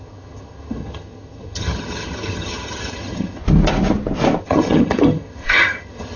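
Plastic canisters and a screw cap being handled: a faint hiss, then a run of irregular knocks and rattles, and one sharp click about five seconds in, the loudest sound.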